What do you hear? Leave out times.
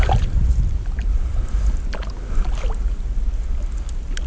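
Water splashing and sloshing in shallow lake water as a hooked grayling is drawn into a landing net, in short irregular splashes over a low rumble.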